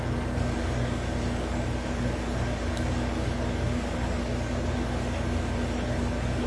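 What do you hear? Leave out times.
Dremel rotary tool running steadily as it cuts into a piece of wood, burning the wood slightly at the cut.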